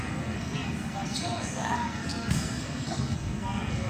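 A volleyball smacks once, sharply, about two and a half seconds in, in a large gym hall, over faint voices in the background.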